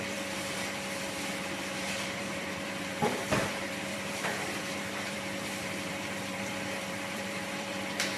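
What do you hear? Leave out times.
A kitchen appliance humming steadily, a motor or fan sound with a few fixed tones.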